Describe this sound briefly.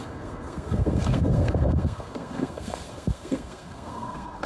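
Rustling and bumping while stepping up into a caravan.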